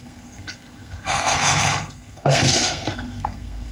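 Two short rubbing, scraping noises, the second starting more sharply, from a hand moving wet sliced potatoes in a glass baking dish.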